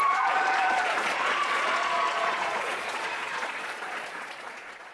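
Audience applauding, with a few whoops and cheers, at the end of a live dance performance. The applause fades out over the last few seconds.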